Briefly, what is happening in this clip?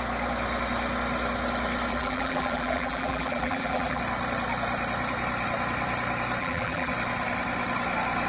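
Vintage crawler bulldozer's engine running steadily under load as its blade pushes soil.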